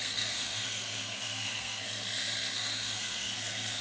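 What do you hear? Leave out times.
Corded DeWalt drill running steadily, spinning a foam buffing pad that spreads headlight cleaner over a plastic headlight lens. Its motor whine drifts slightly up and down in pitch.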